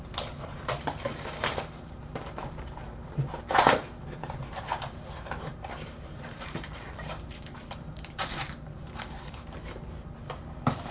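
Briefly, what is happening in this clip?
Clear plastic shrink wrap crinkling and tearing as it is pulled off a cardboard box of trading cards, in irregular rustles with a few louder crackles and light knocks of the box being handled.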